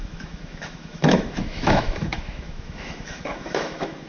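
Knocks and scuffs from handling a removed plastic side trim panel as it is carried and laid down on a metal stand: one sharp knock about a second in, then a few lighter ones.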